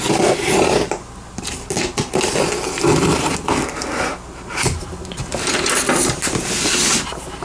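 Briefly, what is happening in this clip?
Packaging being opened and handled by hand: scattered light clicks and taps, with several short bursts of rustling.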